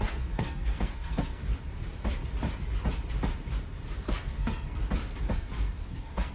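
Wagons of a loaded coal freight train rolling past, their wheels clicking over the rail joints about twice a second over a steady low rumble.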